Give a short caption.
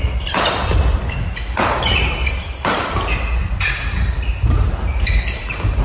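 Badminton doubles rally.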